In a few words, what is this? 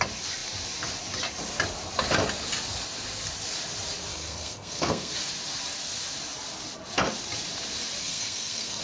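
wok stir-frying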